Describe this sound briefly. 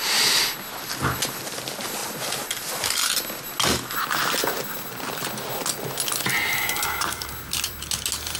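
Light clicks, taps and rattles of a small metal tin and things on a desk being handled.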